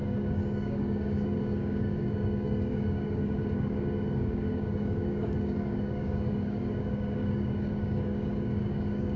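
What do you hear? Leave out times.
Steady cabin drone inside a Boeing 737 MAX 8 waiting on the ground with its CFM LEAP-1B engines at idle: a constant low hum with several steady tones, unchanging throughout.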